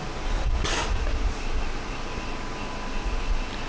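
A single short, sharp breath sound from the man about a second in, over a steady low room rumble.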